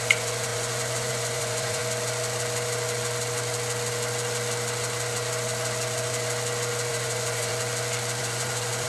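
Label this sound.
milling machine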